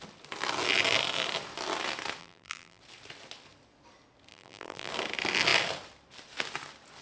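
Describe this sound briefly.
Woven plastic shipping sack rustling and crinkling as it is gripped and moved, in two long swells with a few sharp crackles between them.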